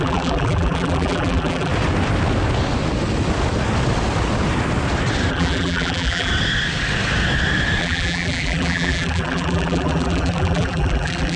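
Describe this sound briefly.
Rental kart's Honda GX390 single-cylinder four-stroke engine running hard, heard onboard with a dense rush of engine and road noise.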